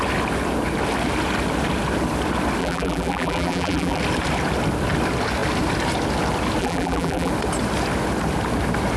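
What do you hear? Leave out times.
Steady wind noise on the microphone over a low drone of motorboats on the lake.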